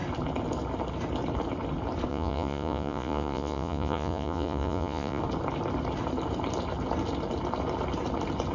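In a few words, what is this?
espresso maker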